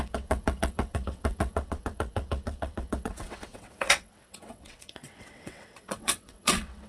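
A small ink pad dabbed quickly and repeatedly onto a clear stamp, about six light taps a second, inking it in fossilised amber yellow; the tapping stops about halfway through. Then come two sharp clicks, a couple of seconds apart.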